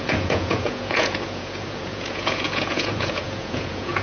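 Quick light clicks, about four a second, as the baking powder sachet is tapped against the metal wire whisk over the mixing bowl, then a short papery rustle about a second in and a few softer ticks.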